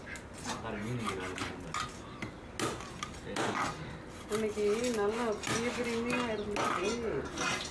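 A heavy cleaver chopping a yellowfin trevally into steaks on a wooden block, with several sharp knocks of the blade striking the wood at irregular intervals.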